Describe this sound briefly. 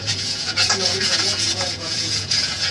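Fingers rubbing oil around the inside of an aluminium bowl to grease it: a continuous scratchy rubbing in quick strokes.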